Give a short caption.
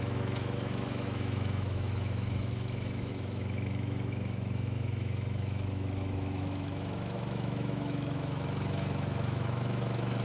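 Kohler XT7 single-cylinder engine of a Lawn-Boy Insight self-propelled mower running steadily, with the rear-wheel drive engaged and pulling the mower.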